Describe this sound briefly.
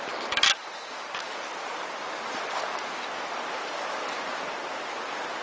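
Steady rush of flowing river water, with a few sharp knocks standing out above it.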